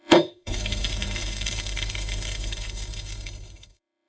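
A single sharp click, then about three seconds of faint hiss with a low hum that cuts off suddenly.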